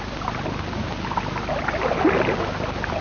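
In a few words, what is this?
water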